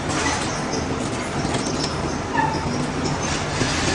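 Heavy steel lifting chains clinking and rattling as they are handled and looped around a machined steel roller, with a few sharp clinks and brief squeaks over a steady workshop background.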